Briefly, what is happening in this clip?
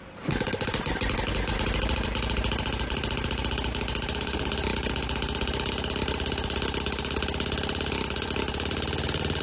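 A few small clicks.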